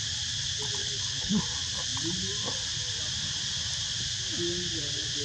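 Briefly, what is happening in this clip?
Steady, faint chorus of insects droning in several high bands.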